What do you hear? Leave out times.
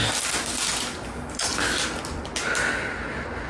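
Crinkling and rustling of a diamond painting canvas and its clear plastic cover film as it is slid and smoothed flat by hand.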